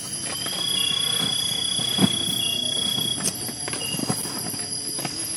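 Night insects in the forest trill in several steady, high-pitched tones, and a shorter chirp repeats every second or two. Over them come a few light knocks and scrapes of a spoon as rice is packed into bamboo tubes for lemang.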